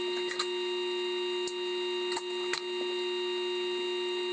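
Märklin model railway track sections and track insulators being clicked into place by hand: several sharp plastic clicks, some in quick pairs, over a loud steady hum.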